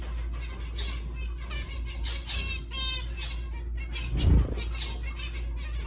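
Zebra finches calling: short, high, nasal notes repeated every half second or so, with a fast buzzy rattle of notes about three seconds in. A low thump comes at about four and a half seconds.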